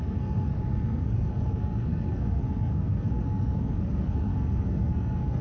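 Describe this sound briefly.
Steady cabin noise inside a Boeing 787-9 airliner descending with flaps extended: a low rumble of its GE GEnx engines and airflow, with a steady whine running through it.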